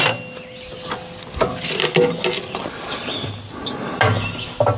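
A few scattered sharp knocks and metallic clinks, the loudest about one and a half seconds in and again about three and a half seconds in, over a faint low hum.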